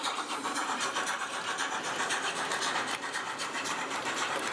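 H0-scale model trains rolling past on the track: a steady whirr of the running gear with light, irregular clicking of the wheels over the rails.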